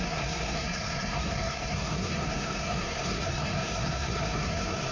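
LEGO MINDSTORMS Robot Inventor motors running steadily, turning an egg between rubber wheels: an even mechanical hum with a faint steady whine.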